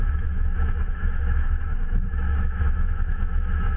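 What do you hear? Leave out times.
Steady rush of wind across a bike-mounted GoPro's microphone, mixed with road-bike tyres rolling on asphalt at riding speed, a heavy low rumble with a constant hiss on top.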